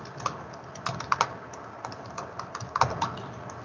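Typing on a computer keyboard: irregular keystrokes, some in quick runs, with short pauses between them.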